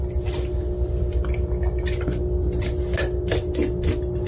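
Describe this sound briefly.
Asian water monitor chewing chicken: a run of sharp, irregular clicks and snaps from its jaws working the meat, bunched into two spells, over a steady low hum.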